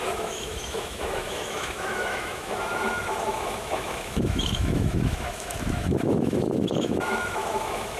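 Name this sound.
ladle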